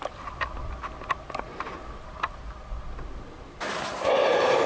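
A string of faint, light clicks at uneven spacing. About four seconds in comes a loud, breathy rush of a man blowing out a heavy breath.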